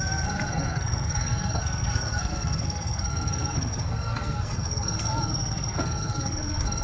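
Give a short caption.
Outdoor rural ambience.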